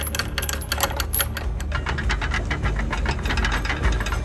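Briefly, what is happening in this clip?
Rapid mechanical rattling and clicking over a steady low rumble.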